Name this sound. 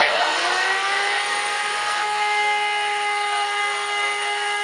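router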